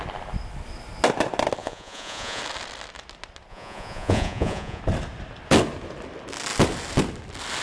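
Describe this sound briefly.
Fireworks going off: a string of sharp bangs and crackling.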